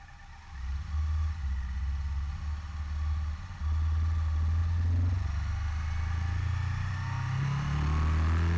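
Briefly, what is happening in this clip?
Motorcycle engine heard from the bike's own onboard camera.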